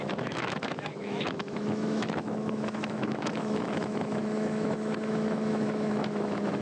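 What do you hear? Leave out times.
Supercharged speedboat engine running hard on the water, its pitch stepping up several times as it gains speed. Wind buffets the microphone.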